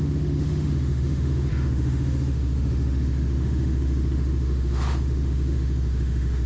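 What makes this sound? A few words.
motorcycle engine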